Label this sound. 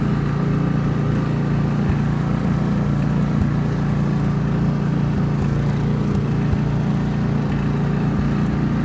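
lawn mower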